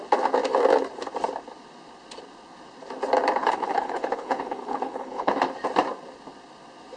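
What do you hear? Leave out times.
Plastic ball rolling around the enclosed track of a circular cat scratcher toy, batted by a kitten's paw.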